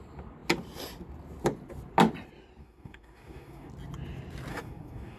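A few sharp clicks and knocks from a latch on a school bus body being handled, the loudest about two seconds in. A low steady hum comes in about two-thirds of the way through.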